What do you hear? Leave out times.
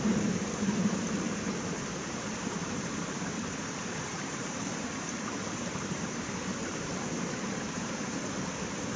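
Small mountain stream flowing over rocks, a steady rush of water.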